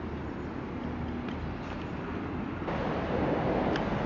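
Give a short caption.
Outdoor street ambience.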